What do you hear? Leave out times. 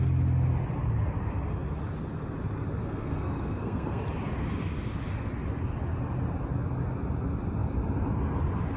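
Jet engines of a Southwest Airlines Boeing 737-700 on the runway.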